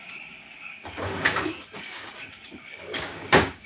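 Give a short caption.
Things being moved about inside an open refrigerator: scattered clicks and clunks.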